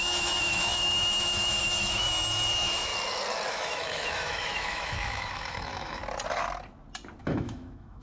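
Milwaukee angle grinder grinding a weld bead down on steel, a steady high whine, then released about two and a half seconds in and spinning down over a few seconds. A few clicks and a sharp knock follow near the end.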